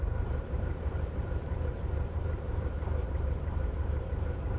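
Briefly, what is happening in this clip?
Diesel engine of an excavator running steadily close by, with even firing pulses and a strong low rumble.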